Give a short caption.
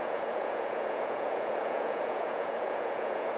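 Marpac Dohm fan-based white noise machine running: a steady, even whoosh of air with no change in pitch or level.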